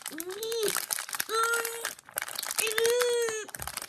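A foil-plastic blind bag crinkling and rustling as hands twist and pull at it, trying to tear it open without scissors. A girl's voice makes three drawn-out, steady-pitched straining sounds over the crinkling.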